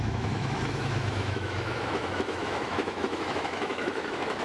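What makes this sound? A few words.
passenger train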